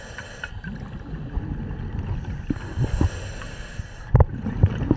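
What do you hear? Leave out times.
Scuba diver breathing underwater through a regulator: a hissing inhale alternating with a rumbling rush of exhaled bubbles.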